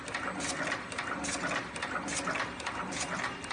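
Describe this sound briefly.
Automatic wire cutting, stripping and two-end terminal crimping machine running.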